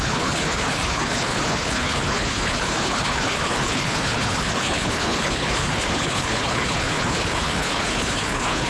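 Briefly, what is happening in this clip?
Waterfall rushing.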